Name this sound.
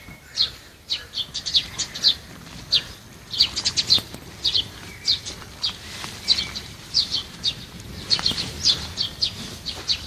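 birds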